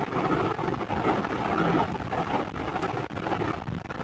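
Loud noise from an open microphone on a video call: a steady, rushing noise with no clear words.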